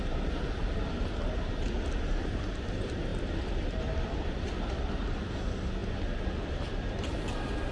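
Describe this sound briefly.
Steady ambience of a large, busy airport terminal hall: a continuous low rumble with a faint hubbub of people moving about.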